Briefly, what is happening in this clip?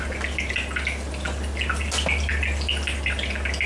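Aquarium water bubbling and dripping.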